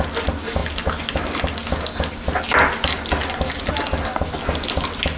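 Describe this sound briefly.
Wire hand whisk beating thick, wet lentil batter in a glass bowl: soft squelching stirring with the wires clicking against the glass in quick, uneven strokes, and a few louder clinks.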